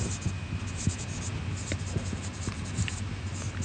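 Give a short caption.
Marker pen scratching faintly on a whiteboard in short strokes as words are written, with brief pauses between strokes, over a low steady room hum.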